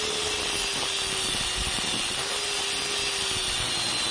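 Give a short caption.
Electric angle grinder with a cut-off disc cutting through a hardened steel piston pin, a steady loud grinding hiss. The motor's pitch wavers, dipping and recovering a few times as the disc works through the metal.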